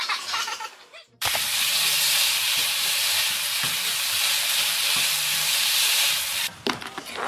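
Vegetable pancakes and japchae sizzling steadily in a frying pan on a gas stove as they reheat, stirred with chopsticks. The sizzle cuts off about six and a half seconds in and is followed by a few light clatters of a plastic container lid being taken off.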